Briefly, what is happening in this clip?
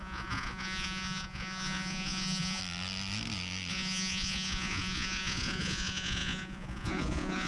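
Dirt bike engine revving up and down through the gears.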